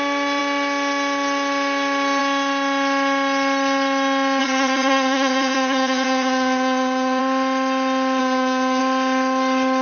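A 2350 Kv brushless electric motor spinning a 5x3 propeller on a Depron flying-wing model, running at a steady high speed: a constant, siren-like whine with many overtones.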